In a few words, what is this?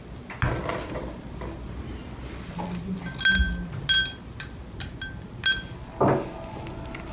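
spoon on glass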